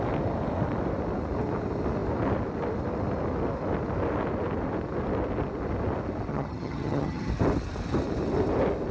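Small engine of an 80cc bike running while riding along a dirt lane, with wind buffeting the microphone.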